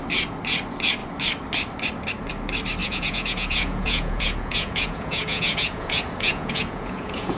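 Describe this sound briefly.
400-grit sandpaper rubbed back and forth along the edge of a leather strip, sanding down the dried first coat of edge paint to level it with the leather before the next coat.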